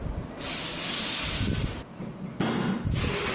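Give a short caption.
Red cordless drill spinning the burrs of an IKEA Metallisk hand coffee grinder to grind coffee.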